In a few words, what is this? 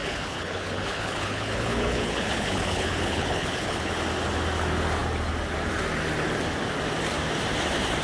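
ocean waves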